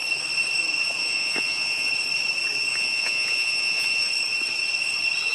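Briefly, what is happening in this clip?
Steady, high-pitched insect chorus droning without a break.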